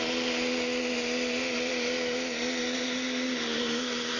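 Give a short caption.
Turbocharged diesel pickup engine at full throttle pulling a weight sled.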